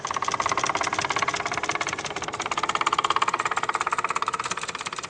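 Small piston engine of a replica Wright Flyer biplane running in flight overhead, a fast, rattly pulsing drone that grows louder toward the middle as the plane passes, then eases off.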